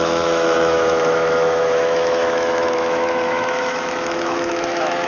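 The four-stroke OS .48 glow engine of an RC model airplane running steadily in flight, holding an even pitch.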